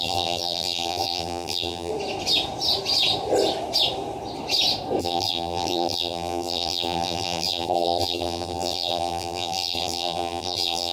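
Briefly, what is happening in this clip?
Small birds chirping, a dense and continuous twittering of rapid short high notes, over a steady low background hum.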